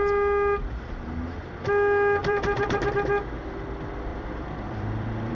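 Car horn honking: a long blast that stops just under a second in, another long blast at about two seconds, then a quick string of about six short toots, over steady road rumble.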